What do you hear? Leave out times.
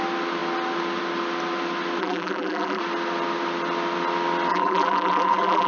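Steady electrical hum with several held pitches over a hiss, which the uploader takes for computer noise picked up by the microphone.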